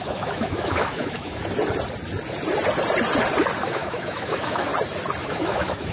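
Small waves lapping and splashing at the water's edge, a steady wash of water sound.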